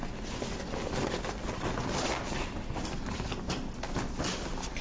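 Gift bag and its wrapping rustling and crinkling as they are handled and opened, in irregular short bursts.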